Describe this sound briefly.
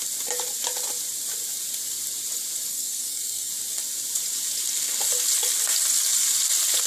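Cumin seeds and chopped ginger sizzling in hot oil in a ceramic-coated frying pan, with a few scraping strokes of a wooden spatula.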